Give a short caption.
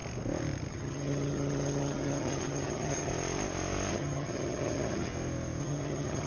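Off-road motorcycle engine running under way, its pitch rising and falling over and over as the throttle opens and closes.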